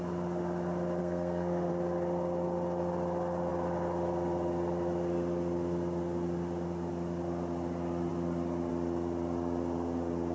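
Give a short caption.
An engine running steadily with a constant hum.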